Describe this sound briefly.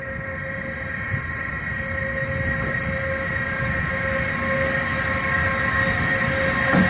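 Pesa Gama electric locomotive approaching and passing with a steady whine in several tones that grows louder.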